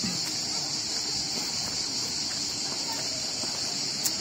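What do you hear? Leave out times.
Cicadas chirping in a steady, unbroken high chorus.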